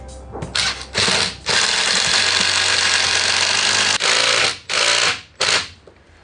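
Cordless drill running against the wooden keel timbers in bursts: two short ones, a steady run of about two seconds, then three quick bursts before it stops.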